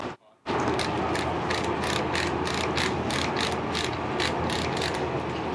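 Hand-held spice grinder being twisted over a salmon fillet, its ratcheting mechanism giving a quick, even run of clicks, several a second. There is a brief dropout in the sound about half a second in, then the clicking carries on.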